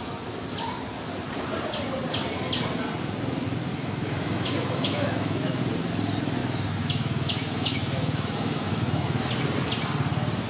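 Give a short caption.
Steady high-pitched drone of an insect chorus.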